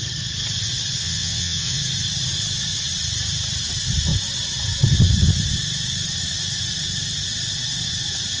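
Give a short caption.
Steady high-pitched drone of insects.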